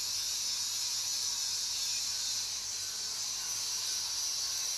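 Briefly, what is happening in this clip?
Steady, even high hiss from TIG welding equipment on a stainless pipe root pass, unbroken throughout.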